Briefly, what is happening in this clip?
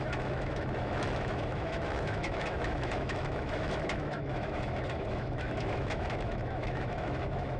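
Rally car engine at racing speed, heard inside the cabin, its pitch rising and falling again and again as it revs through the gears, with a constant clatter of gravel striking the underbody and wheel arches.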